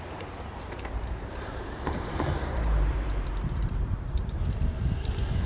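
Wind rumbling on the microphone of a camera riding along on a bicycle, swelling about two and a half seconds in, with many light, irregular clicks and ticks over it.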